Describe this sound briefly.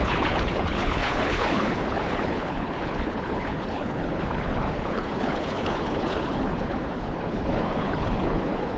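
Steady rush of whitewater in a river rapid, with wind rumbling on the microphone and a couple of briefly louder surges of water noise.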